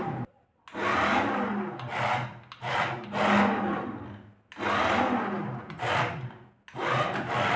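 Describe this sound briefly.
Toy remote-control car's small electric drive motor and gears whirring as it is driven across a wooden tabletop.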